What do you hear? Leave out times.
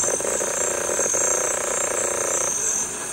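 Steady high-pitched chorus of rainforest insects.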